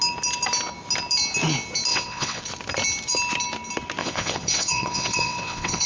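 Bells on walking bullocks ringing and clinking on and off in several steady pitches, mixed with scattered sharp knocks.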